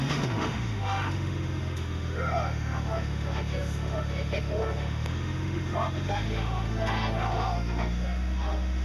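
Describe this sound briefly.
Jeep Cherokee XJ engine running under load as it crawls up a rock ledge.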